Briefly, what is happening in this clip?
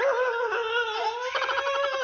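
A toddler laughing hard in long, bouncing giggles.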